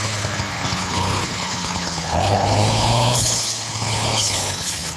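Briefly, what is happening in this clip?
Two-stroke Husqvarna brushcutter fitted with a metal cutting disc, clearing dense brush.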